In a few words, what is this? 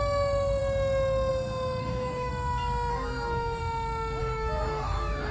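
siren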